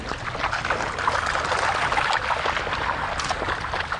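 Wading footsteps through ankle-deep seawater over sand: a continuous, irregular run of small splashes from people and a dog walking in the shallows.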